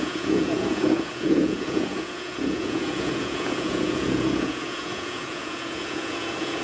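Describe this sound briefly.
Electric hand mixer running steadily, its beaters whipping eggs and sugar in a bowl.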